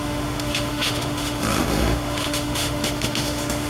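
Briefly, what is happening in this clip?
Paper rustling and creasing as a square origami sheet is folded by hand, with short crisp crackles of the paper, over a steady background hum. A duller low knock.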